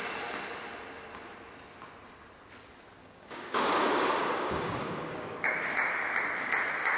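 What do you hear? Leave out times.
Tennis ball struck by rackets in a rally.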